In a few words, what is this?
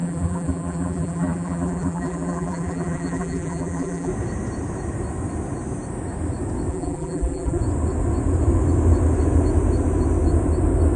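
jet airliner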